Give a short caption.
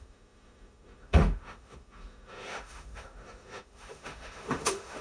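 Items being handled during packing.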